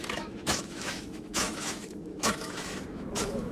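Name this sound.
digging tool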